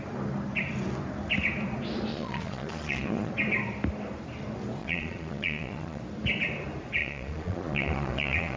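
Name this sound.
bird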